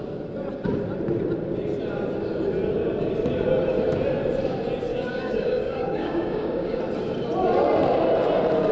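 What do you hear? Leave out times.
Echoing sports-hall sound of a wheelchair basketball game.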